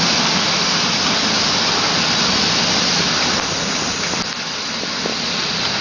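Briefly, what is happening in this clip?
Passenger train running along the line, heard from aboard: a steady rumble of wheels on rail with rushing noise.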